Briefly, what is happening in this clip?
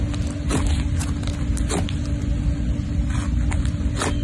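Thick slime being squeezed and kneaded by hand, giving irregular sharp pops and crackles as trapped air bursts from it.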